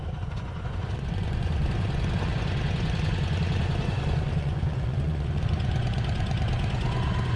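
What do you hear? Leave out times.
Motorcycle engine running steadily at low road speed, a low-pitched thrum.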